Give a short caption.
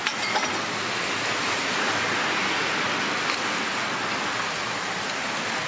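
Egg, sweet corn and shredded cabbage frying on a flat-top griddle: a steady, even sizzle.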